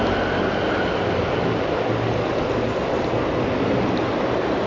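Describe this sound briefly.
A steady rushing noise, with a few faint high ticks scattered through it.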